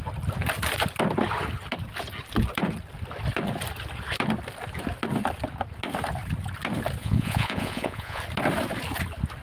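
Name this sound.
ice crushing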